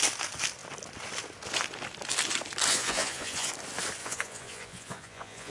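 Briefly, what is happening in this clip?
Footsteps crunching and scuffing through dry fallen leaves.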